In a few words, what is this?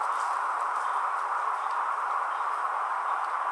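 horse hooves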